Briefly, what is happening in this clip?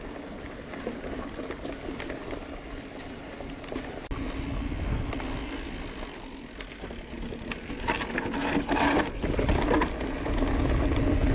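Specialized Epic cross-country mountain bike rolling over a trail: a steady rumble of tyres and wind noise.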